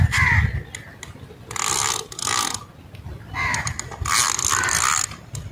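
Crows cawing: harsh calls in two pairs, with fainter shorter calls between them.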